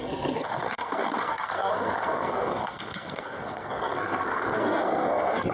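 Skateboard wheels rolling over rough asphalt, with several sharp clacks of boards popping and landing. The clacks come about a second in, three close together around the three-second mark, and one near the end.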